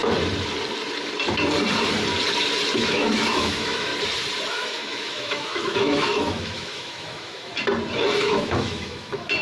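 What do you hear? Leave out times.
Steel ladle stirring chicken and tomatoes frying in an aluminium pressure cooker pan: wet scraping and sizzling.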